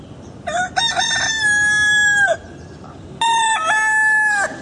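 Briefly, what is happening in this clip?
Roosters crowing.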